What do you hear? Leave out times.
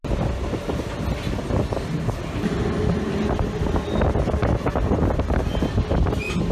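Passenger train running, heard from inside the carriage.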